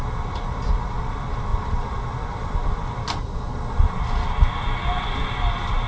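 Universal testing machine pulling a tray's sealed lid in a seal-strength peel test: a steady low hum, with one sharp click about three seconds in and a faint high whine from about four seconds in.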